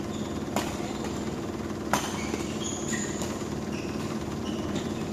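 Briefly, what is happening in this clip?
Badminton rackets striking a shuttlecock in sharp, irregularly spaced cracks, with short high squeaks of shoes on the court floor, over a steady hum.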